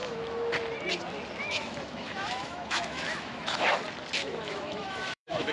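Playground background: scattered voices of children and adults, none of them close, over steady outdoor noise. The sound cuts out for a split second near the end.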